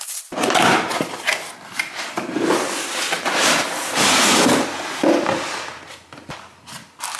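Unboxing noises: a cardboard box being handled and opened, with rustling and scraping of cardboard and plastic wrap and light knocks, then a plastic bag crinkling as an item is lifted from a plastic tray near the end.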